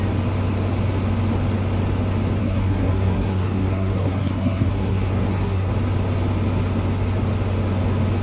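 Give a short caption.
Tractor engine running steadily under load while pulling a sickle-bar hay mower-conditioner through standing hay, heard from inside the cab as a constant low drone.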